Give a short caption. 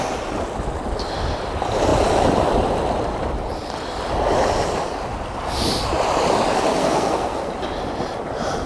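Wind and waves washing at the shore.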